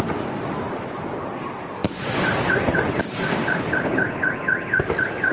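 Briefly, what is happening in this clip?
Aerial fireworks shells bursting with several sharp bangs over steady crackling.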